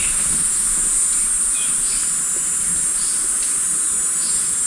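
Steady high-pitched insect drone from forest insects, with faint short bird chirps repeating every second or so.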